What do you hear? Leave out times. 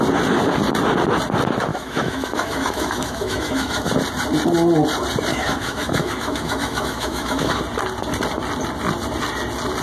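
Hands working shampoo into a wet cat's fur in a bathtub: irregular soft rubbing and squishing, with a few brief vocal sounds in between.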